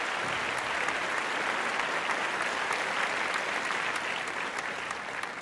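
Applause: many hands clapping in a dense, steady patter, starting to fade near the end.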